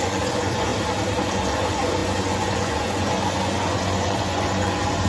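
Siemens washing machine in its first rinse: a steady rush of water in the drum over a low hum.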